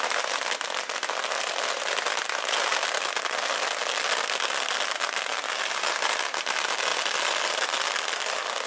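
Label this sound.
firecrackers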